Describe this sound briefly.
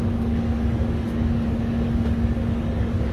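Steady cabin noise of an Airbus A319-132 in flight, heard beside the wing: the constant drone of its IAE V2500 turbofan engines and rushing airflow, with a low rumble and a steady hum.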